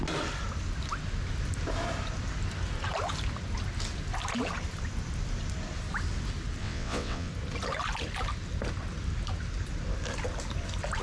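Shallow canal water trickling and splashing, with a handful of separate louder splashes as someone gropes and wades in it.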